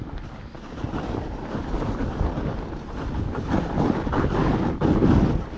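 Fatbike riding over packed snow: wind rushing over the microphone with a low rumble from the fat tyres and the bike, knocking over bumps, loudest about five seconds in.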